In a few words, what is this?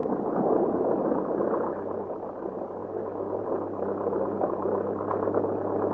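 boat engine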